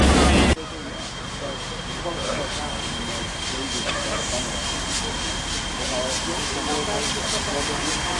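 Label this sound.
locomotive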